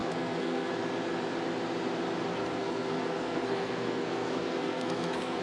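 Steady whir and hum of the cooling fans in a rack of running vintage HP test instruments, a spectrum analyzer and a sweeper, with several steady tones in the hum.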